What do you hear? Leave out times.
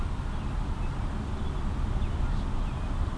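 Wind buffeting the trail camera's microphone, a steady low rumble.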